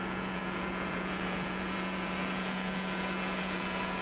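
A loud, steady drone: a dense rumble with one held low tone, unchanging throughout.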